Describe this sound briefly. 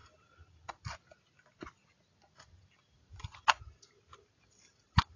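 Footsteps on a dry, rocky dirt path through grass: irregular scuffs and crunches of soil and grit underfoot.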